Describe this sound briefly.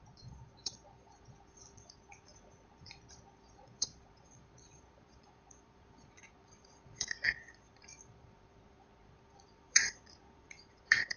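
Small plastic tripod mount being screwed by hand onto a tripod's mounting screw: a handful of short, sharp plastic clicks and taps at irregular intervals, with quiet gaps between them and a faint steady hum underneath.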